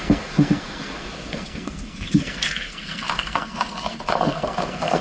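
Water being readied for tea: a few light knocks of handling, then a watery hiss and trickle that grows louder from about one and a half seconds in.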